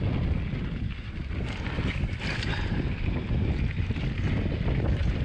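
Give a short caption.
Wind rushing over the camera microphone as a mountain bike rolls downhill on a dirt singletrack.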